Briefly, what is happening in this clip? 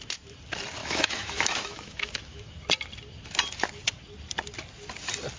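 Irregular clicks, knocks and clatter of hand work: thin bamboo sticks knocking together and a knife chopping and splitting them on a round wooden cutting board, with scattered sharper clacks.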